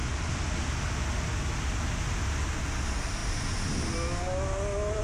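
Water and air rushing in an enclosed tube waterslide as riders slide down it: a loud steady roar. About four seconds in, a person lets out a long rising yell.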